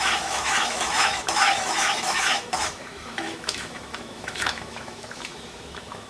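Metal spoon stirring and scraping thick rava pongal in a black iron kadai, in quick, even strokes, about three a second. About two and a half seconds in it turns quieter, with occasional light clicks of the spoon against the pan.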